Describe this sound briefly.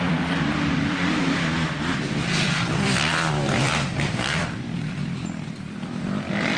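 Quad bike engines racing on a dirt track, the engine note revving up and down as the quads pass.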